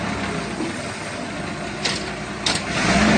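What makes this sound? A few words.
forklift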